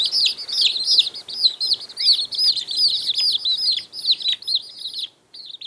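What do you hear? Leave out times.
A brood of quail chicks peeping: a dense, constant stream of quick, high-pitched chirps from many chicks at once.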